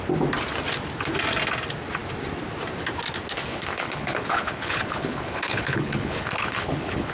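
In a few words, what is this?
knocking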